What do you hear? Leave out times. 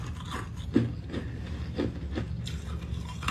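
Hard, hollow cylindrical ice cubes being bitten and crunched close to the microphone: a fast, irregular run of sharp cracks and crunches. Ice clinks in the bowl as pieces are picked out, over a steady low hum.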